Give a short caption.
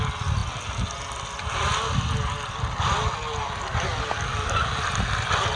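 Motor of a small radio-controlled speedboat whining steadily as it runs across the water.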